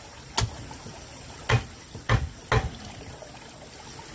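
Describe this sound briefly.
Cleaver chopping on a thick wooden chopping block.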